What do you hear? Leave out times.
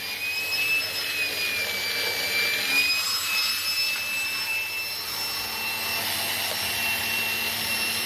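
Numatic Henry XL NVR370-11 tub vacuum cleaner running steadily while vacuuming carpeted stairs.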